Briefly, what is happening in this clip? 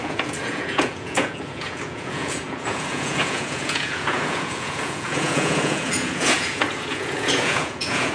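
Fabric rustling and small clicks and knocks of work at an industrial sewing machine.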